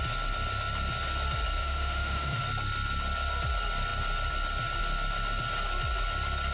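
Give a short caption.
Makita 700C router spindle on a CNC machine running steadily while milling a pocket in a black sheet, with a constant high whine.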